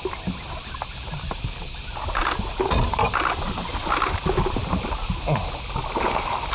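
A bass being hooked and fought from the front deck of a bass boat: a sharp thump about two and a half seconds in, then scattered knocks and clicks as the fish is worked to the boat.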